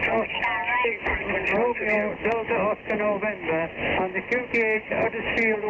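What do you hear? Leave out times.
Kenwood TS-590 HF transceiver receiving lower-sideband signals on the 40 m amateur band while being tuned across it.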